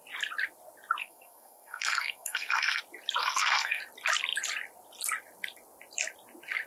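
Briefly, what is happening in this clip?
Small lake waves lapping against the shore as a run of short, irregular splashes.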